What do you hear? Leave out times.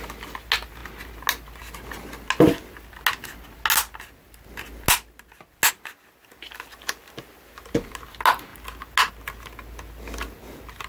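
DJI Mavic Pro drone's plastic casing being pressed down around the body, its clips snapping into place. The result is a string of sharp plastic clicks and snaps at irregular intervals, a few much louder than the rest, with handling rustle between.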